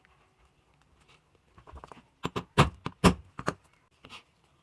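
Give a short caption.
A hammer striking a metal punch to punch a hole through a rubber sheet laid on a wooden block.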